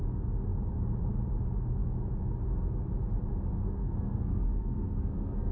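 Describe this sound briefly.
Car driving along a main road: the steady low rumble of engine and tyres.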